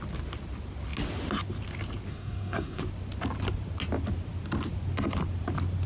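Fingers poking and pressing Flarp noise putty, giving faint, irregular sticky clicks and small pops as the putty is pushed in and released, the loudest about half a second in.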